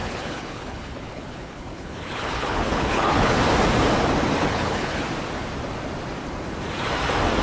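Ocean waves rushing, a steady surge that swells about two and a half seconds in, eases off, and builds again near the end.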